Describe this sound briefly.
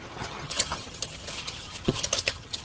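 Food-preparation handling sounds: many quick clicks and light knocks of utensils against bowls over a low rumble.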